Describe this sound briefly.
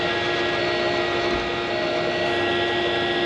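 FLSUN delta 3D printer running a print: its stepper motors and fans whir steadily with a high, steady whine.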